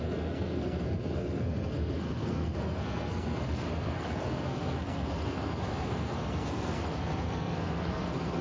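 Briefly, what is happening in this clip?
Rubber-tyred Montreal metro train picking up speed and running through the tunnel: a loud, steady rumble and rush inside the car.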